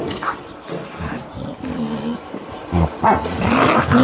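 Dogs play-growling as they wrestle: soft grumbles, then two loud, rough growls a little after three seconds in.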